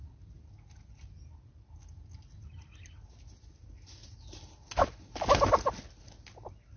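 Hornbill giving a short burst of rapid clucking notes about five and a half seconds in, with a single loud note just before it.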